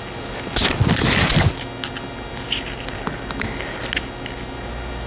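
Small metal parts being handled: a scraping stretch about a second in, then a few light metallic clicks, one with a brief ring. This is a steel lock ring (circlip) being worked into a new piston's wrist-pin bore with a pick.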